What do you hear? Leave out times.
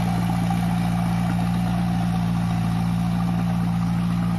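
Massey Ferguson 185 tractor's four-cylinder diesel engine running steadily.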